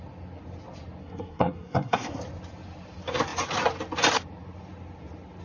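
Two sharp knocks and a short clatter as a blender jar is set down on a kitchen counter, then about a second of noisier handling sound, over a low steady hum.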